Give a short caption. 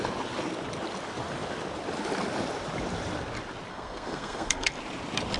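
Sea surf washing against rocks, with wind on the microphone.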